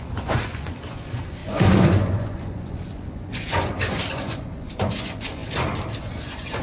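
Kitchen knocks and clatter around a gas range being reached with an oven mitt: one loud thump about one and a half seconds in, then several lighter knocks.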